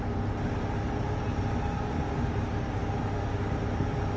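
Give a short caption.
Heavy-duty tow truck's diesel engine running steadily, heard from inside the cab while the truck reverses.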